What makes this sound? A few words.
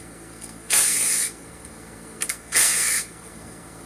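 power tool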